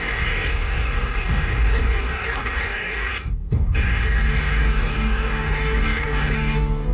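Drill press boring through wooden knife handle scales: the motor runs and the bit cuts wood with a steady, dense noise, broken by a short cut about halfway. The drilling stops shortly before the end.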